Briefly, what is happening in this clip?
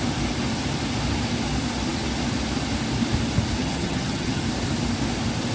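Waterfall plunging into a pool: a steady rush of falling water.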